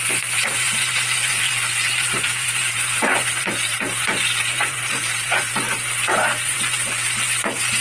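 Garlic and onions sizzling in hot oil in a frying pan, with a metal spoon scraping against the pan as it stirs them. There are a few louder scrapes partway through.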